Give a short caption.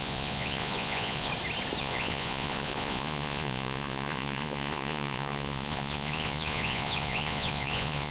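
Plastic tarp rustling and crinkling as a rider carries it on a walking Tennessee Walking Horse, with the horse's soft hoofbeats on grass.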